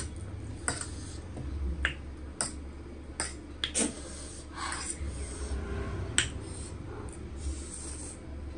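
Close-up eating sounds of spicy instant noodles: wet chewing with repeated sharp mouth clicks and lip smacks, a few short slurps of noodles, and the fork against the plate.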